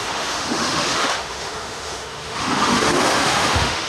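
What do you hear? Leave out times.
Small, gentle waves lapping and washing up onto a sandy shore.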